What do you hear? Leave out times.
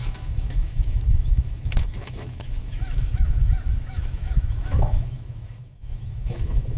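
Wood fire crackling in an open cast iron wood stove while kindling sticks and a split log are handled and pushed into the firebox, with scattered sharp snaps.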